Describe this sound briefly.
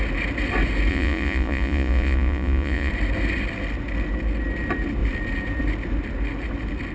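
Steady rush of airflow over a hang glider in flight, buffeting the microphone of a camera mounted on the glider, with a deep rumble that swells and eases slightly.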